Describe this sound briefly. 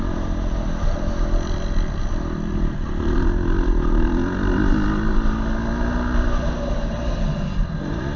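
KTM 250 SX-F single-cylinder four-stroke motocross engine heard from onboard the bike, revving up and down repeatedly as the throttle is opened and closed through corners and straights.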